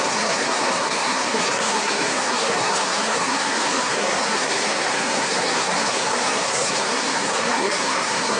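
Steady, even rushing noise of outdoor ambience, with a few faint ticks.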